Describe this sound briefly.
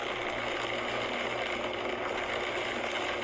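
Downed power line shorting out: electrical arcing with a steady, crackling buzz.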